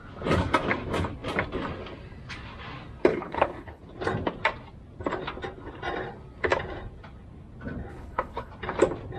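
Irregular knocks, clicks and short scrapes of hands and tools working at a van's fuel tank and its mounting straps from underneath, with two sharper knocks, one about three and a half seconds in and one near the end.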